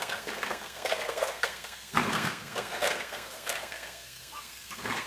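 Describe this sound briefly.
Plastic Fisher-Price GeoTrax toy train pieces clattering, a run of irregular knocks and clicks as track and trains are handled.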